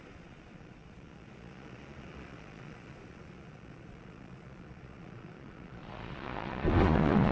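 Heavy rain pouring steadily, then a clap of thunder: it builds about five and a half seconds in, cracks loudly a second later and rumbles away toward the end.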